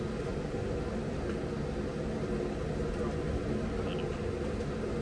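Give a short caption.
Fokker 50 turboprop engine running at the stand, heard from the flight deck during engine start.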